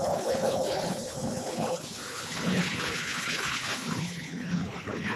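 Jet airliner passing overhead: a steady engine whine that slides slowly lower for about two seconds, then gives way to a broad rushing noise.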